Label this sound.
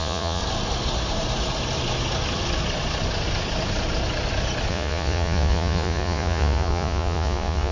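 railmotor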